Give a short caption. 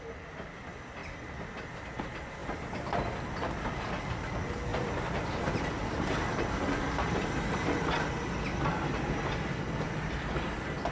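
Train running on jointed track.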